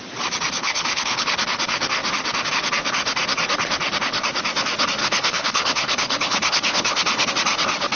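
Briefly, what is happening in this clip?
Felt-tip marker scribbling fast back and forth on paper while colouring in.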